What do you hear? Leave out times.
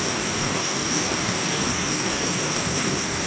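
Shallow stream water rushing and splashing over rocks in small rapids, a steady, unbroken rush. A thin steady high-pitched drone sits above it.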